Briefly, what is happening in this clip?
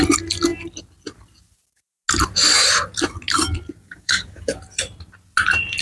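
Close-miked chewing of a mouthful of noodles.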